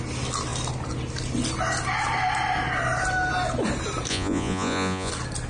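A rooster crowing once, faint, one long call of nearly two seconds starting about one and a half seconds in, with scattered light clicks around it.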